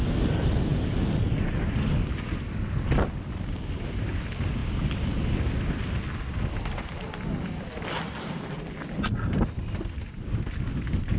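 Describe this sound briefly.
Wind buffeting the action-camera microphone over the rumble and rattle of a Specialized Stumpjumper mountain bike riding fast down a dirt forest trail.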